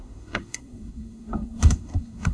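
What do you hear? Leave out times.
Typing on a computer keyboard: scattered, irregular keystrokes while code is edited, over a faint steady low hum.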